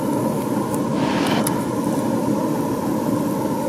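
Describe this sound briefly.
GO Transit commuter train running along the track, heard inside a passenger coach as a steady rumble with a constant hum.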